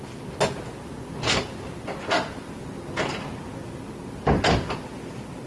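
Someone walking out of a room and shutting a door: several soft knocks about a second apart, then a louder double knock near the end as the door closes.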